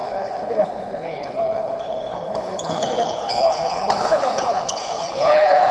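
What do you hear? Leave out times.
Sharp badminton racket strikes on the shuttlecock, heard as scattered single hits over continuous chatter from the crowd of spectators.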